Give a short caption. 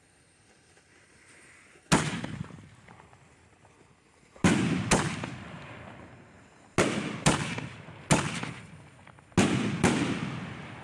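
Brothers 'Grand Jury' 5-inch aerial firework shells bursting overhead.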